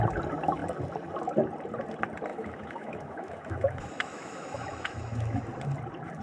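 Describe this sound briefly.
Scuba diver breathing through a regulator underwater.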